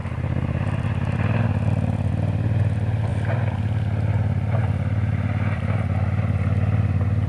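A distant adventure motorcycle's engine pulling steadily up a steep gravel switchback climb, a low steady drone.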